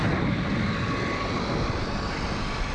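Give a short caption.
Heavy wind buffeting on the microphone with motorbike and tyre noise on a wet road, filmed while riding.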